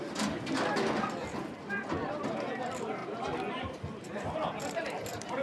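Men talking and calling out, unintelligible, around a horse-racing starting gate, with a few sharp knocks about half a second in.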